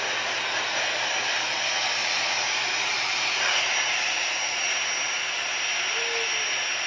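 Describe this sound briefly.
Small electric air pump running steadily, blowing air into the ring of an inflatable family pool through its valve.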